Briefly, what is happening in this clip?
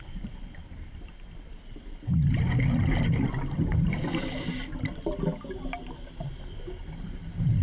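Scuba diver breathing through a regulator underwater.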